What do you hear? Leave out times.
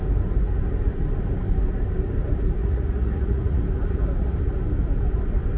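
A steady low rumble, with faint voices in the background.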